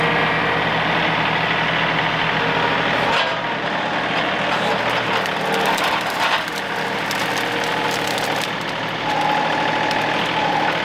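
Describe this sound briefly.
Compact tractor's diesel engine running steadily, with a few sharp knocks and clanks along the way.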